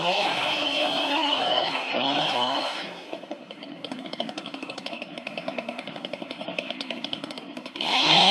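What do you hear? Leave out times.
Two-stroke chainsaw working on a felled tree trunk, its engine pitch rising and sagging over and over as it labours in the cut.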